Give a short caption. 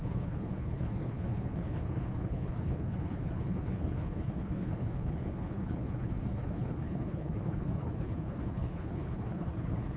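Steady low road noise inside a car cruising at motorway speed: tyres on asphalt and wind, with the engine under it.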